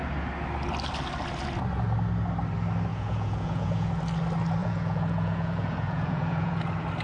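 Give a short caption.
Steady low engine drone.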